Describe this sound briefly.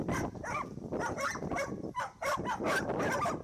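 Several small dogs barking loudly, one bark hard on the next, almost without a break.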